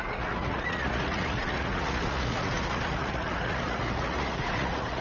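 Wooden roller coaster train running along its track, heard from a seat on the train: a steady rumble and rattle of the wheels and cars mixed with rushing wind on the microphone.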